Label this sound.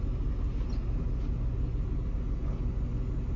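boat engine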